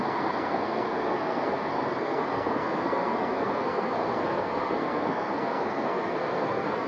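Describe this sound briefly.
Muddy floodwater rushing in a torrent down a road, carrying stones and debris: a loud, steady rush of water.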